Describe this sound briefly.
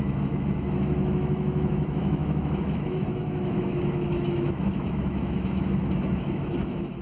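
Mercedes-Benz OM457LA diesel engine of an O500 UA articulated bus with a ZF Ecomat automatic gearbox, heard from inside the passenger cabin.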